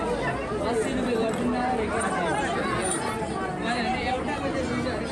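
Several people talking at once: a steady babble of overlapping voices.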